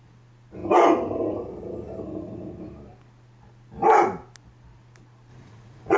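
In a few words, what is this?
dog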